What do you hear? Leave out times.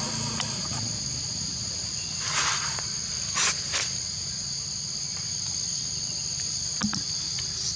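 Steady high-pitched insect drone made of two constant tones, over a low rumble. A few sharp clicks cut through it.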